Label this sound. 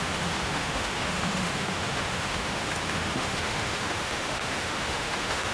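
rain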